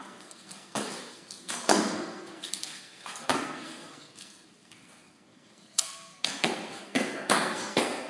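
Recurve bows shooting along a line of archers: sharp string releases and arrows hitting the target butts, about nine irregular thuds that ring on in a large hall, with a lull in the middle.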